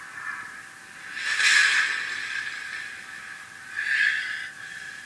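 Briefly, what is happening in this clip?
Anime episode soundtrack played from a computer's speakers and picked up by a phone held in front of the screen: a steady high tone with three short harsh noisy bursts.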